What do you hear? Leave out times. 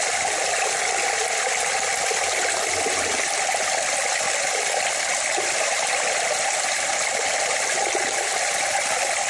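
Small woodland stream running fast and muddy down a narrow gully, a steady rushing and splashing of water over small steps in its bed.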